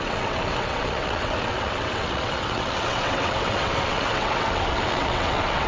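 Medium-duty box truck driving past close by: steady engine and road noise, with its deep engine rumble growing louder about four and a half seconds in as it passes.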